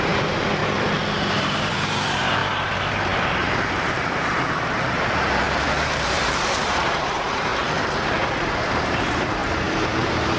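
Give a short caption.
Airbus A330-300's Rolls-Royce Trent 700 jet engines on the ground.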